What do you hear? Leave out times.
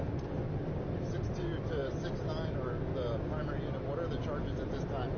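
Police patrol car siren wailing in slow rising and falling sweeps, over steady engine and road noise from the pursuing vehicle at highway speed.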